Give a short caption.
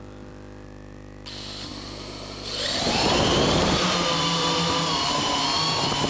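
Octocopter's electric motors and propellers: a low steady hum.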